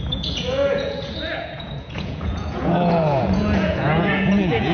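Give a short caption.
Basketball game on an indoor hardwood court: the ball bouncing, players' shoes squeaking in short rising-and-falling chirps, and voices calling out.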